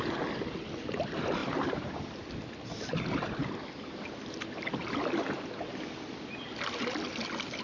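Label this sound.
kayak paddle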